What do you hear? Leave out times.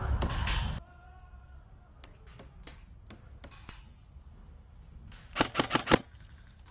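Electric airsoft rifle (Cyma Platinum AEG) firing, picked up close by the gun-mounted scope camera: a few scattered shots.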